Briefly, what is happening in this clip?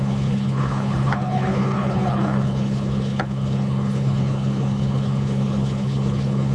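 A steady mechanical drone with a slow, low throb, like a motor running.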